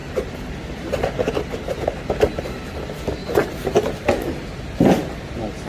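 Handling of cardboard packaging and a small boxed accessory: a few scattered light knocks and clicks.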